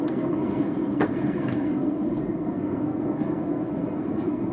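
Bass output of a rewired Sony home-theatre amplifier playing through its speaker as a steady low sound, the sign that the repaired bass channel now works. A few short clicks in the first two seconds, the loudest about a second in.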